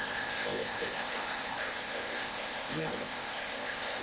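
Air conditioner's compressor and fan running with a steady hum while it is charged with refrigerant gas.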